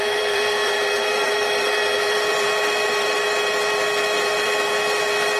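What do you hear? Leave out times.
Colchester Master 2500 metal lathe running steadily while a facing cut is taken: a constant machine whine made of several fixed tones over a rushing noise.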